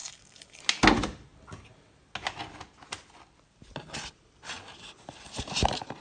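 Scattered scrapes and knocks of a table knife scooping butter from a tub for a bowl of potatoes, with a louder thump about a second in.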